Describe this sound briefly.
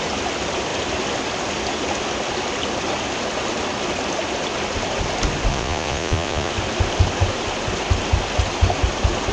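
Steady rushing of a mountain stream.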